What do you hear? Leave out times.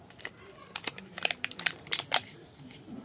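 Clear plastic wrapping around a coiled USB charging cable crinkling as it is handled.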